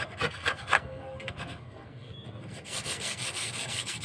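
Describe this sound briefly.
A hand wiping and rubbing across the glass screen of a CRT television.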